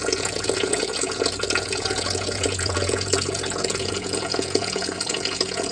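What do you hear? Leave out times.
Water running steadily from a brass tap in a thin stream, an even rushing with no breaks.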